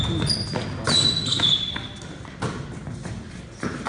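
Basketballs thudding on a gym floor, several separate bounces and catches echoing in the hall, with sneakers squeaking sharply on the court in the first half.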